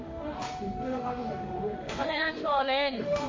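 Sepak takraw ball kicked during a rally: three sharp smacks over the few seconds. Voices around the court, with one wavering shout between the second and third kicks.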